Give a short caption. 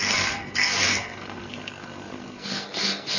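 Electric motor-driven grinding wheel sharpening a band saw blade tooth by tooth.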